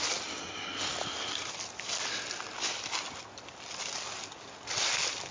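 Footsteps crunching through dry leaf litter, a run of uneven steps with louder crunches about four and a half seconds in.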